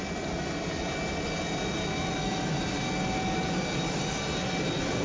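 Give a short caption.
Boeing 737 jet engines heard from inside the cabin, a steady engine noise with a high whine that grows gradually louder as the airliner powers up for its take-off roll.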